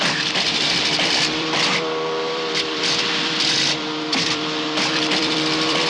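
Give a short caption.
Speedboat outboard motors running flat out in a steady high drone, with the hulls slapping and spray hissing over the water.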